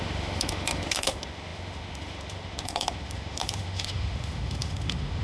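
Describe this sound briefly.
A car tyre rolling slowly over small plastic slime barrels: a low steady vehicle rumble with repeated sharp cracks and pops as the plastic tubs split and burst.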